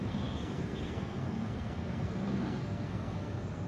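Steady street traffic noise, an even low rumble with hiss.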